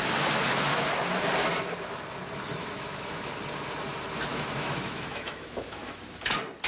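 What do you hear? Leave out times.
A car's engine running.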